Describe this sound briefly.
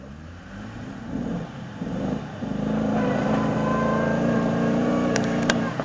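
Off-road 4x4's engine revving hard while the vehicle is stuck in deep mud.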